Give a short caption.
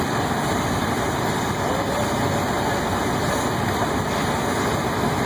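Steady noise of heavy diesel machinery running, the crane and truck at work.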